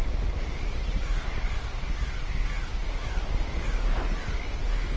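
Crows cawing in a run of short, falling calls, about two a second, over a steady low rumble of spooky ambience.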